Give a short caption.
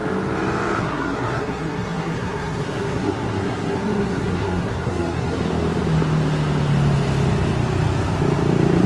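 Road traffic with motor vehicle engines.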